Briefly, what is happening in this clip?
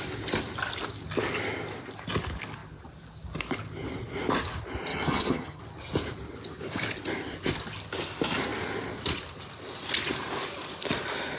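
Irregular footsteps on stony, rubble-strewn ground, with soft knocks and scuffs at an uneven pace, over a quiet outdoor background.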